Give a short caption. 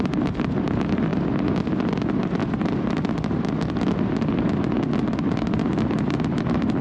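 New Year's Eve fireworks display in full barrage: a steady, dense rumble of overlapping bursts with many sharp cracks and pops throughout.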